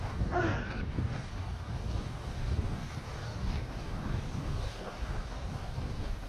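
Wind buffeting the microphone, mixed with shallow river water splashing and rushing around a wader's legs. It is a steady, heavy rumble with no clear rhythm.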